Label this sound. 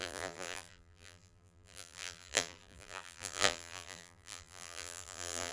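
shrink wrap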